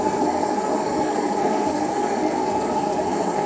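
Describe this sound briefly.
Kubota crawler combine harvester running steadily, its diesel engine and machinery working while the unloading auger discharges grain, with a steady whine over the engine's drone.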